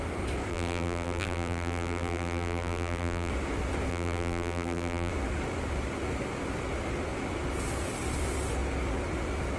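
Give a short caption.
Steady low roar of a commercial gas wok range and kitchen extraction.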